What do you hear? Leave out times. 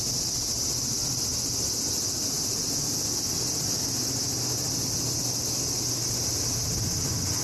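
Leonardo AW139 helicopter starting up on the ground: its twin turboshaft engines whine as the main rotor begins to turn.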